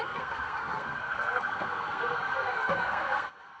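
Police patrol car sirens wailing with a fast warble, cutting off suddenly about three and a half seconds in. They signal approaching police patrols.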